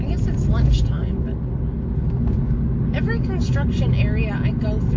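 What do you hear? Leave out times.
Inside a moving car on a highway.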